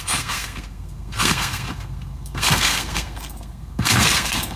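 A person bouncing on a trampoline, the body landing on the mat in four thuds with a rustling hiss, about a second or so apart, the last near the end the loudest.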